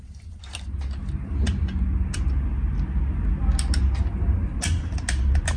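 Light metallic clicks and taps of steel parts being fitted by hand into an ATV's aluminium rear gear case, irregular and scattered, the sharpest about four and five seconds in, over a low steady hum.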